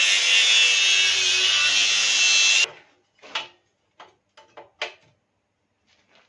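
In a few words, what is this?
power tool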